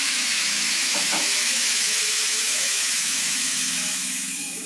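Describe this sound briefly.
Smoking-hot plain oil poured over a bowl of cooked daal maash as a tadka, sizzling and hissing loudly.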